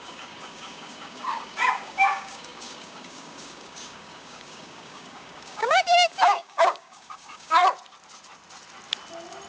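A dog giving short yips: three about two seconds in, then a louder run of four or five from about six to eight seconds in, the first with a wavering pitch.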